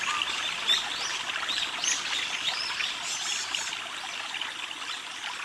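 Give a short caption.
Soundtrack texture of trickling, water-like noise full of small bright drips, fading slowly out.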